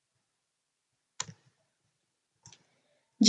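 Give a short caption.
Computer mouse clicking.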